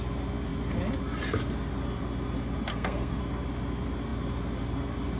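Dough scraper working the inside of a plastic food-processor bowl and the bowl knocking down onto the counter: a short scrape and knock about one and a half seconds in, then a faint click near the middle, over a steady low hum.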